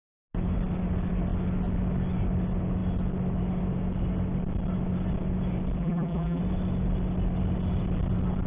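Loud, steady road and engine noise of a car driving on a snowy highway, heard inside the cabin, with a constant low hum; it starts abruptly about half a second in.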